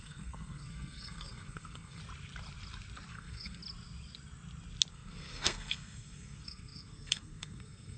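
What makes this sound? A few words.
insect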